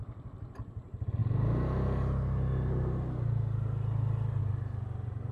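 Motorcycle engine running slowly with evenly spaced firing pulses, then pulling away about a second in and running steadily and louder.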